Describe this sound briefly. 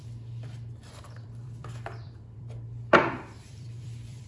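A hand rubbing and sweeping across a desktop.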